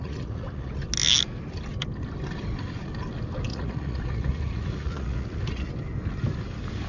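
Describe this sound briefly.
Low steady rumble of wind and water at the microphone of a kayak on the sea.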